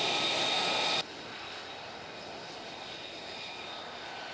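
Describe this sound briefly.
F-35 Lightning II's F135 jet engine running, heard in several edited shots that cut abruptly between quieter and louder stretches, the loudest ones carrying a steady high whine over the rush of exhaust.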